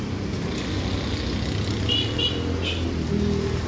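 Street ambience with a steady low rumble of road traffic, and three short high squeaks about two to three seconds in.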